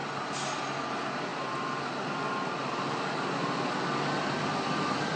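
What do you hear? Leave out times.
Scania truck's diesel engine running as it manoeuvres a B-double, growing steadily louder as it comes close.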